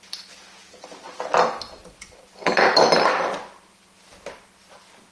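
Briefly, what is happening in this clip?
Handling noises of electrical cords, plugs and metal clamps being moved and set down on a wooden table.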